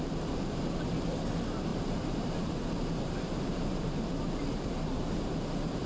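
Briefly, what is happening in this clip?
Strong wind driving snow across the road: a loud, steady rushing noise with a steady low hum underneath.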